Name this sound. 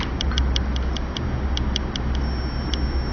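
hum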